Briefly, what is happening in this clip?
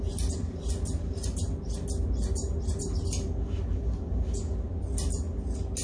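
Grooming scissors snipping through a Bedlington terrier's head coat.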